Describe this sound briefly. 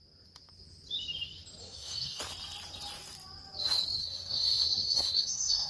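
Small birds chirping and twittering in several short spells over a steady high-pitched insect trill, with a few scattered knocks.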